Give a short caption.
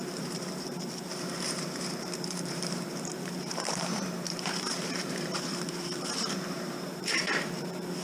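Small hard parts from a TV being taken apart, clinking and clattering as they are handled and set down.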